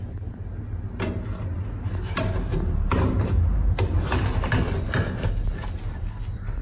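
Slotted metal kitchen tongs clicking and tapping against the plates of an electric sandwich maker as they grip and lift out a toasted sandwich: about a dozen irregular sharp clicks, beginning about a second in.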